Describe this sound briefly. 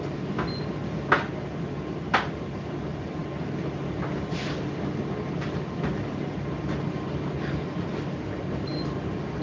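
Indesit IDC8T3 condenser tumble dryer running mid-cycle: a steady low motor and fan hum, with irregular knocks and clunks from the load tumbling in the drum, a few of them noticeably louder.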